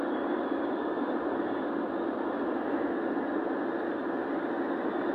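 Steady engine and road noise of a vehicle driving along, even throughout with no change in speed or gear.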